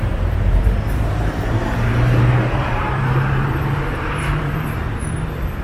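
A motor vehicle passing along the street: engine hum and tyre noise swell to a peak around the middle, then fade, over a low outdoor rumble.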